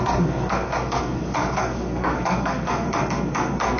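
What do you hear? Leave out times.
Chalk writing on a chalkboard.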